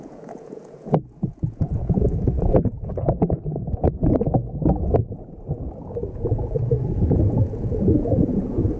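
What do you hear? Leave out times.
Muffled underwater noise from a camera held below the surface: irregular sloshing and rumbling of water around it as it moves.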